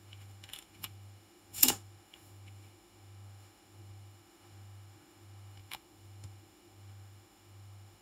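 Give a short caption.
Small clicks from handling a nail polish bottle and its brush cap.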